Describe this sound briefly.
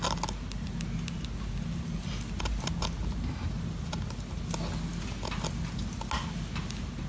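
Syrian hamster gnawing at a wooden log tunnel: scattered sharp clicks of teeth on wood.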